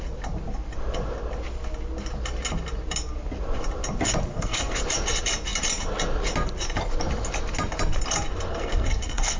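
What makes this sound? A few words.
nut and bolt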